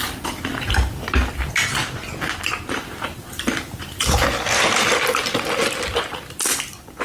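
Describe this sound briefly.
Close-miked eating of crispy fried chicken: crunching bites of the crust and chewing.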